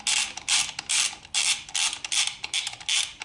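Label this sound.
ratchet wrench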